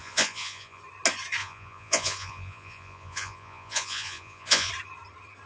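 A metal spatula stirring thick spinach paste through paneer in a stainless-steel kadhai, clinking against the pan about six times with soft scraping in between.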